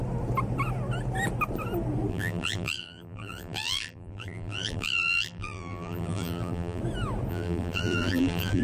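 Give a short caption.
A litter of American Eskimo puppies whining and yipping.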